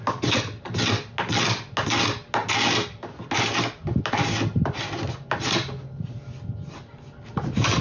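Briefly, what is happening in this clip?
Carbide paint scraper dragged in repeated rasping strokes across a painted wooden hutch, peeling off layers of paint and varnish down to the wood.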